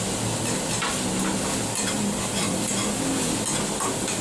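Spoon stirring a thick masala gravy frying in a kadai, with a steady sizzle underneath and a few sharp clicks of the spoon against the pan.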